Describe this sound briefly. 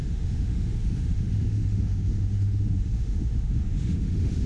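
Speedboat's engines running at cruising speed.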